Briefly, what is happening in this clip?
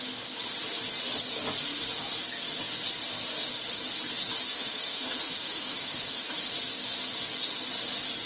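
A steady, loud hiss, strongest in the highest pitches, unchanging throughout.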